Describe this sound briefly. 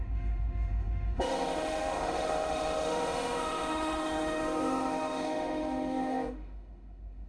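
Freight train's diesel locomotive sounding its multi-chime horn.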